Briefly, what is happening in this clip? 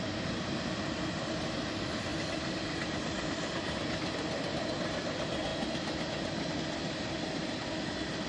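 BNSF freight train's loaded hopper cars rolling past, a steady noise of steel wheels running on the rails that neither builds nor fades.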